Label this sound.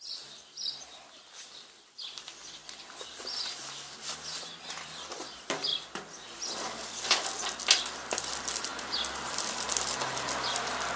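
wood pellets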